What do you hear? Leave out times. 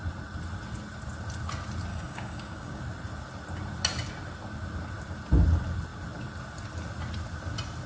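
Chicken nuggets frying in a pot of oil, a steady bubbling sizzle, with light clicks of a slotted spatula against the pot and plate.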